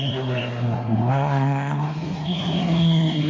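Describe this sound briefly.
Rally car engines revving hard and dropping off again and again through tight hairpins.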